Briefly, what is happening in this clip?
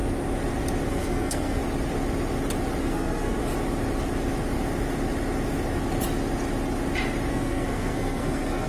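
Steady hum of a running machine, level and unchanging, with a few faint light clicks as wires are screwed into a temperature controller's terminals.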